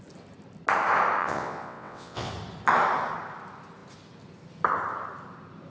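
Bocce balls knocking hard, four sharp clacks in a reverberant hall, each ringing out for about a second. The second knock, a little after two seconds in, is weaker and duller.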